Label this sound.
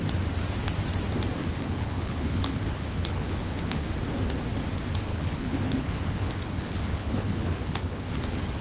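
clicks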